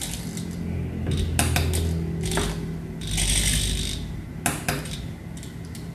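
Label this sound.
servo motor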